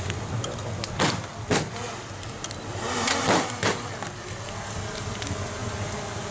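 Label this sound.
firecracker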